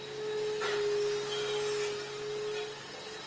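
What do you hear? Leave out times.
Pencil scratching in short strokes as it traces along the edge of a paper template on pine boards, over a steady background hum.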